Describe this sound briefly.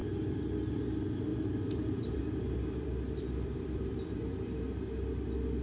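Loud, steady low rumbling drone of a horror-film sound bed.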